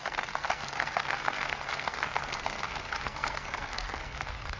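Outdoor crowd applauding, a dense patter of many hands clapping that thins out and fades near the end.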